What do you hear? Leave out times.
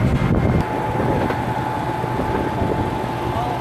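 A steady low engine hum, with wind gusting on the microphone and background voices.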